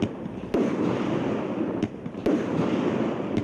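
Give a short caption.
A 36-shot aerial repeater fireworks cake firing shot after shot.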